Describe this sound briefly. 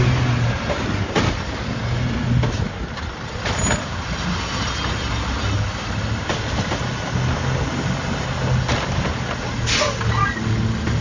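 A CNG Autocar WXLL McNeilus front-loader garbage truck works a trash cart with its Curotto-Can automated arm. Metal clanks and knocks come from the gripper and cart, and the engine rises and falls in pitch as it drives the hydraulics.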